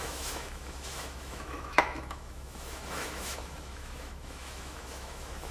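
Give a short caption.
Scattered small clinks and handling noises over a steady low hum.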